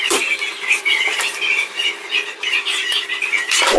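Rice tipped from a metal bowl into boiling water in an aluminium karahi, with a sharp clink just after the start and a metal spoon clattering against the pot near the end. A faint high chirping runs underneath throughout.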